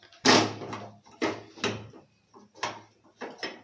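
Wooden spatula scraping and knocking against a steel kadai as stiff rice-flour dough is stirred and pressed, in about six separate strokes, the loudest about half a second in.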